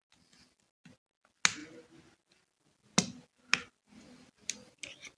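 Fingertips and fingernails pressing and prying at the edge of a Samsung A20 phone's plastic midframe, giving a few faint sharp clicks, the clearest around the middle, with lighter ticks near the end.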